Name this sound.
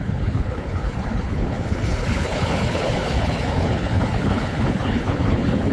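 waves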